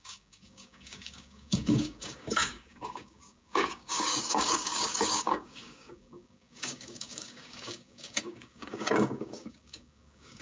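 Small tools and parts being picked up and set down on a wooden workbench: a few sharp knocks and clinks, the loudest about one and a half seconds in and another near the end, with a stretch of scraping and rustling in the middle.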